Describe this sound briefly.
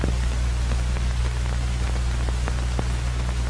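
Noise of an old optical film soundtrack: steady hiss and low hum, with faint scattered clicks and crackles.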